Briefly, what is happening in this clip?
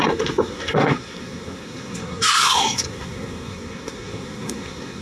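Frozen freezer pops in plastic sleeves being handled and set down on a wooden table.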